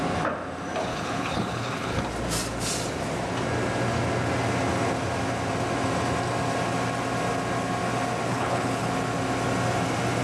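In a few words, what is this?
CNC lathe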